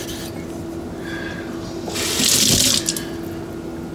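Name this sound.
sharpening stone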